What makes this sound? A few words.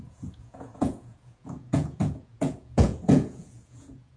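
cardboard box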